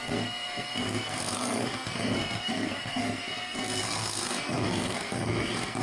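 Electric hand mixer running, its wire beaters churning thick cake batter in a glass bowl. The motor gives a steady whine, with uneven swells as the beaters move through the batter.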